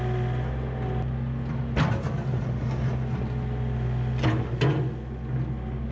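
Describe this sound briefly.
Yanmar B37 mini excavator's diesel engine running steadily under hydraulic load, its pitch shifting as the boom and bucket work. Several sharp knocks and scrapes sound as the grading bucket digs through leaves, dirt and rock.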